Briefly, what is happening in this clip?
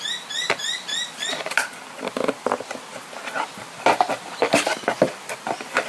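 Scissors cutting a plastic ice cream box.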